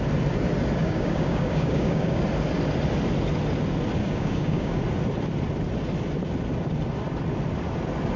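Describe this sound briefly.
Steady road noise of a car cruising at motorway speed, heard from inside the cabin.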